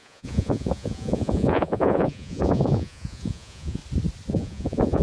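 Irregular rustling and crackling close to the microphone, starting suddenly about half a second in after a near-silent moment and running on loudly and unevenly.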